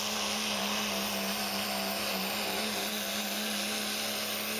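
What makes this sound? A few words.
diesel truck engine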